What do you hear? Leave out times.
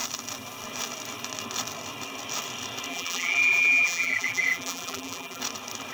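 Old disc recording of a train played back through a record player's speakers: steady surface hiss and crackle.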